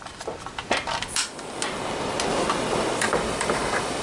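A barbecue-lighting torch being lit and heating a brass pinion gear on a motor shaft: a few small clicks, one sharp click about one and a half seconds in, then the steady hiss of the flame with occasional ticks.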